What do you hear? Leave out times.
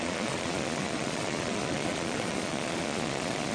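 River in high flow rushing over rocky rapids: a steady rush of whitewater that does not let up.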